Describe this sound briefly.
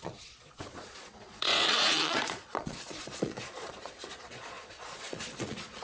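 Plastic zip ties being pulled tight through their ratchet heads, a zipping rattle.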